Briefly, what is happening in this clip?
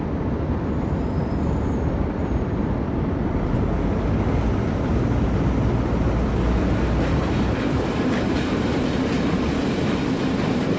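Steady rumbling noise that runs unbroken, heaviest in the low end, with no beat or tune.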